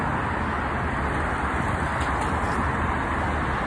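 Steady traffic noise from cars driving along a multi-lane highway: an even, continuous rush of tyres and engines with no single vehicle standing out.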